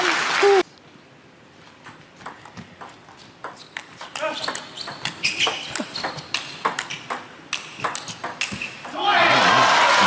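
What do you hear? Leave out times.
Table tennis ball clicking off bats and table during rallies, with a short burst of crowd shouting after the first run of hits.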